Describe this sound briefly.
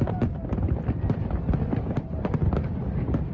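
Fireworks show: a continuous barrage of aerial shell bursts, many sharp bangs close together over a steady rumble, with no let-up.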